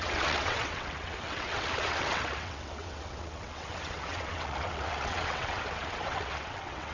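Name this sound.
water splashing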